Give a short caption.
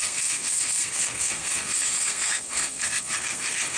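Airbrush blowing a stream of compressed air over freshly painted model parts to dry the paint: a hiss that comes in quick pulses as the trigger is worked.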